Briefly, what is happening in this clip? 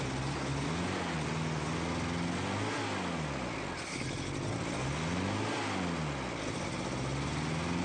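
Datsun 1200's A-series four-cylinder engine running on SU twin carburetors.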